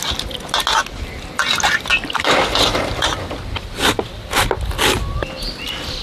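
Pieces of raw green jackfruit being pushed under and turned in a steel basin of water: irregular splashing and sloshing, with sharp knocks against the metal basin. The jackfruit is being soaked to wash off its sticky latex.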